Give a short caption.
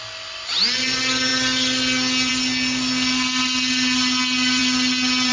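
Electric motor and propeller of a model airplane spinning up.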